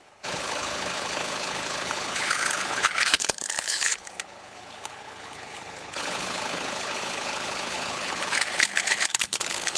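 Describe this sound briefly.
A car engine idling while its tyre rolls over plastic toys, cracking and crunching them in several short clusters of snaps.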